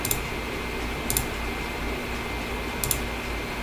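Three faint computer mouse clicks, spread unevenly over a few seconds, over quiet room tone with a low steady hum.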